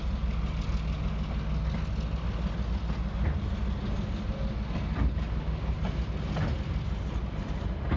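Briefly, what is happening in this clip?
Loaded cement hopper wagons of a freight train rolling past, their wheels clicking and knocking irregularly over the rail joints.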